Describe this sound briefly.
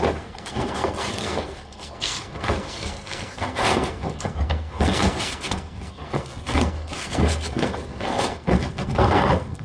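Pregnant dog digging, tugging and dragging cushions and blankets in nesting before whelping: irregular scraping and rustling of fabric and padding with knocks and thumps.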